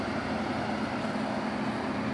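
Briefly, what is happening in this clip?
Diesel machinery of a large crab-fishing boat running steadily, with a constant low hum, over the splash of water pouring from a deck discharge pipe.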